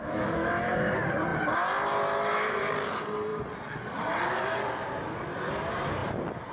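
A drift car's engine revving hard and rising and falling in pitch over and over as the car slides, with tyre noise from the sliding tyres.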